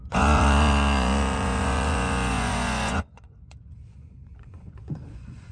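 RLS crimping tool's motor running through one crimp on a 3/4-inch copper press fitting: a loud whine that dips slightly in pitch at the start, then holds steady for about three seconds and cuts off sharply as the crimp completes.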